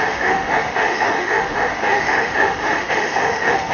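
G-scale PIKO model train running along its track, a steady mechanical running sound with an even pulse of about three beats a second.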